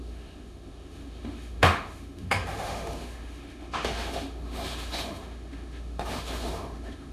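A sharp metallic clink about one and a half seconds in, then repeated scraping and clinking as a metal utensil stirs garlic into a pot of vinegar on the stove.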